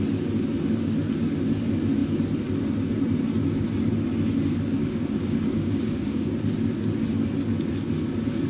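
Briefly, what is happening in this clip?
A steady low mechanical drone, like a kitchen extractor fan, under the faint sizzle of shallots, garlic, lemongrass and galangal frying in a wok as a plastic spatula stirs them.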